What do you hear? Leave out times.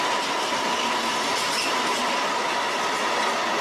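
Freight wagons with tarpaulin-covered steel-coil loads rolling past at a steady speed: a dense, even rumble of wheels on rail with a steady high squeal from the wheels and a few faint clicks.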